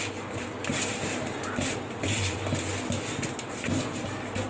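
A hand mixing and kneading crumbly flour dough with milk in a stainless-steel bowl: soft rubbing and scraping, with a few light knocks against the bowl.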